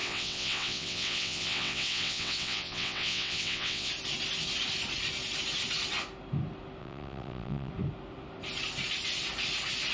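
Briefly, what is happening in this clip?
Industrial stainless-steel bin washing machine running: water jets spraying inside it with a loud, steady hiss over a constant pump hum.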